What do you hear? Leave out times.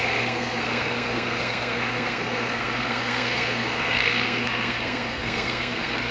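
Steady city background at night: a constant low machine hum under a soft hiss.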